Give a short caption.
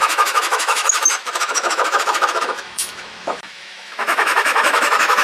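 Small hand saw cutting through a wooden block with quick back-and-forth strokes, rasping in two spells with a short pause between them.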